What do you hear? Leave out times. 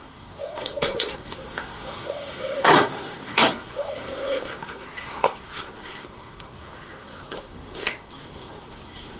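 Metal clinks and knocks of hand tools and parts against a cast-iron master brake cylinder held in a vise, during its disassembly.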